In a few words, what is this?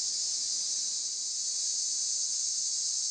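stream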